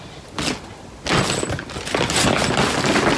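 A crinkly bag rustling and crackling as hands rummage through it, with a couple of short rustles at first and then continuous crinkling from about a second in.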